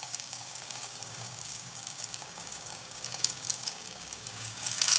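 Stuffed msemen flatbread sizzling in a lightly oiled frying pan, with small crackles. Near the end a spatula slides under it to turn it, and the sizzling briefly grows louder.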